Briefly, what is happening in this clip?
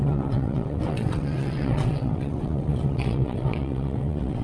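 Metal shopping cart being pushed over a store floor, its wheels giving a steady rolling rumble with scattered clicks and rattles.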